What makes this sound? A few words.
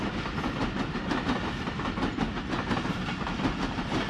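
passenger train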